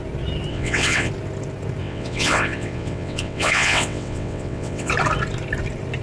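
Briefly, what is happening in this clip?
Warm water poured from a drinking glass into a glass mixing bowl.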